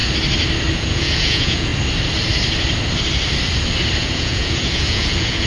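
Chorus of night-singing insects, the calls the uploader takes for cicadas, swelling and fading in a high shrill pulse about once a second. A steady low rumble lies underneath.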